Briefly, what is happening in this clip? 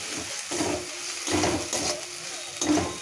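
Metal spatula scraping and clinking against a metal kadai, stirring a thick onion-tomato spice paste as it fries, over a steady sizzle of hot oil. The scrapes come irregularly.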